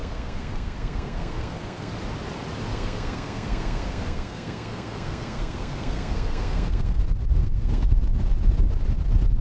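Strong gusty wind over open water, a steady rushing hiss. About six and a half seconds in it turns into heavy wind buffeting on the microphone, a low rumble.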